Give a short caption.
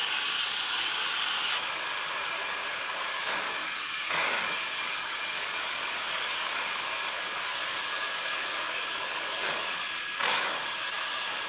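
Steady loud hiss of steam escaping from a Shay steam locomotive's pump fittings.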